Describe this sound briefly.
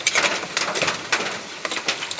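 Irregular crackling and clicking handling noise, with a few short bird calls in the background.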